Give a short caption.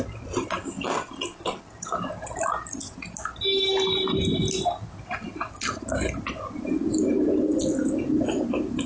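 Close-miked chewing and wet mouth sounds of a person eating flatbread, rice and curry by hand, with many sharp smacks and clicks.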